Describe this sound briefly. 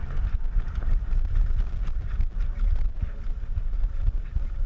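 Mountain bike descending a dirt singletrack at speed: a steady wind rumble on the microphone, with the tyres rolling over dirt and gravel and the bike rattling over bumps.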